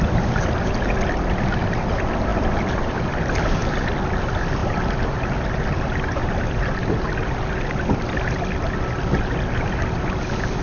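Water swishing and trickling along the hull of a kayak moving slowly through calm water, a steady low rush with a few faint clicks.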